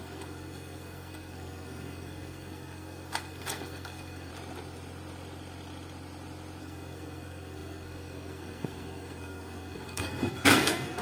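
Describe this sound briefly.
Tractor engine running steadily, powering a forestry trailer's hydraulic log crane, with a few sudden heavy knocks and clunks as eucalyptus logs are set down in the trailer's steel bunk.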